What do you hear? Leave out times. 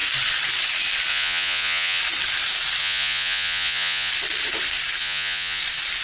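Raw banana pieces in masala sizzling in hot oil in a kadai while being stirred with a spatula.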